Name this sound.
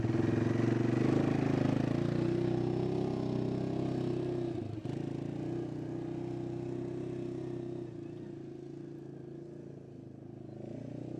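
ATV engine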